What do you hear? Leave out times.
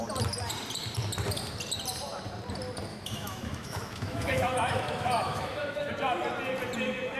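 Basketball game sounds in a large indoor hall: a basketball bouncing on the wooden court, short high-pitched sneaker squeaks, and players calling out to each other.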